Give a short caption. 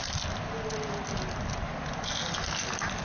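Roasted peanuts sprinkled by hand over a bowl of spiced potatoes: a scatter of light ticks and patters as the nuts drop and knock together, coming in a few bursts.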